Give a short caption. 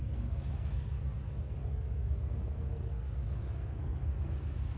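A steady low rumble with a fainter hiss above it, unbroken and without distinct events.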